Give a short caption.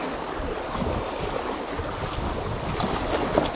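Wind gusting across the microphone, over the wash of choppy sea against shore rocks.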